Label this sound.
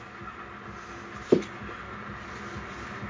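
camera shutter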